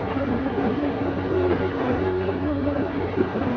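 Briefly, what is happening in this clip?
Caterpillar 318C excavator's diesel engine and hydraulics running steadily at working speed, heard from inside the cab, with a few short knocks and clanks while the machine swings and works its boom.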